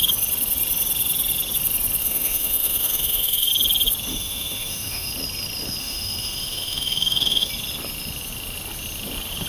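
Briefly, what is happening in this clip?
Chorus of night-singing insects.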